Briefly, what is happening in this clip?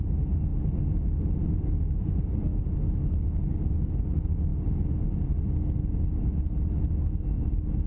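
Steady low rumble and engine hum heard inside the cabin of an Airbus A320-200 taxiing on the ground.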